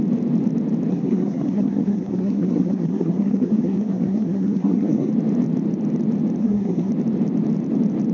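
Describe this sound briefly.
Steady low rumble of jet engines and rushing air, heard inside the cabin of an Airbus A320-family airliner on descent.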